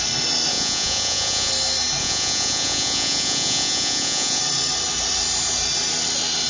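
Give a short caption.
CNC mill engraving a chequering pattern into wood.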